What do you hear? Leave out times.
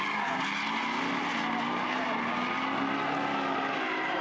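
BMW E30 drift cars sliding sideways with continuous tyre squeal that wavers in pitch, and engines revving up and down underneath.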